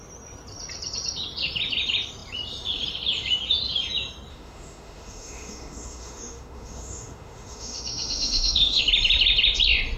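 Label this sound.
bird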